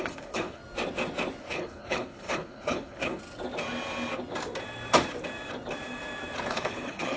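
Office photocopier running through a copy cycle: a fast, rhythmic clicking of its mechanism, joined from about three and a half seconds in by a steady whir with high tones, and one sharp clack about five seconds in.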